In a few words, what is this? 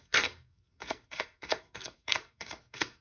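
playing cards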